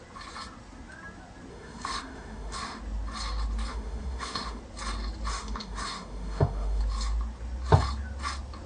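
Crankcase bolt being threaded into a chainsaw's aluminium crankcase with a hand tool: a run of short, rasping metal-on-metal scrapes as it is turned, with two sharp clicks near the end.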